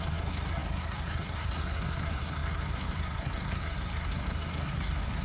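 Subaru flat-four boxer diesel engine idling steadily, an even low hum with a fine regular beat.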